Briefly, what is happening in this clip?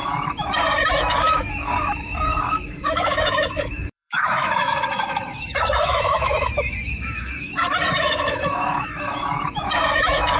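Turkey gobbling, several rapid warbling gobbles in a row.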